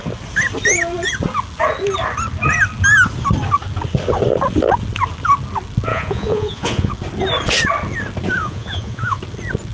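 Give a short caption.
A litter of two-and-a-half-week-old puppies whimpering and squeaking, many short high-pitched squeals overlapping one another. A few sharp knocks come in between as they crawl about.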